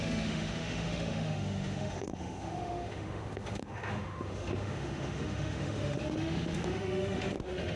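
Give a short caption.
Mitsubishi Colt Diesel dump truck's diesel engine running as the truck drives along a dirt track, its note stepping up and down in pitch.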